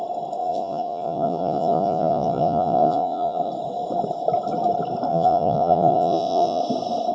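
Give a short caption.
Underwater sound of a steady low hum and water noise.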